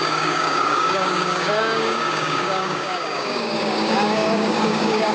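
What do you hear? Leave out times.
Electric kitchen blender running steadily, grinding moringa leaves with rice-washing water, with people's voices in the background.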